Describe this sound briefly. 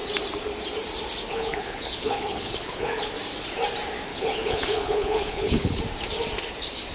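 Small birds chirping repeatedly in short high notes, with lower intermittent cooing-like calls underneath.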